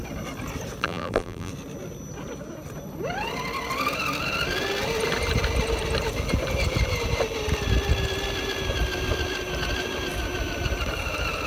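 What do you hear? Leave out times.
Radio-controlled Axial Jeep Rubicon driving, heard from on board: its electric motor and gears whine, the pitch rising and falling with speed, over a low rumble of the wheels on the ground.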